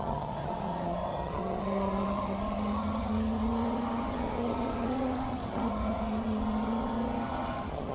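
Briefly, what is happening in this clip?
Race car engine running hard at racing speed. Its note climbs slowly in pitch under acceleration and steps suddenly several times.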